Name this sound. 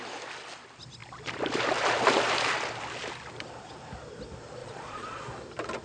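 splashing water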